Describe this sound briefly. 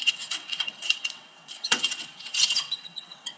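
Pet canaries in a wire cage: scattered sharp clicks and taps as the birds hop about the perch and wire.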